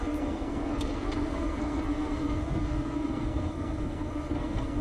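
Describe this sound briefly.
Riding noise from a moving bicycle: wind rumbling on the microphone under a steady droning hum, with a few faint clicks now and then.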